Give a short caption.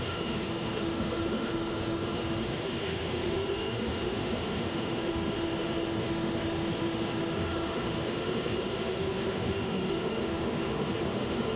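Komori Lithrone L-426 four-colour sheetfed offset press running: a loud, steady mechanical whirr with a constant hum, without break.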